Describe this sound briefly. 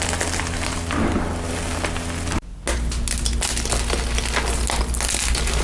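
Fresh gym chalk blocks being crushed and crumbled by hand into powder: soft, irregular crunching and crumbling, over a faint steady low hum.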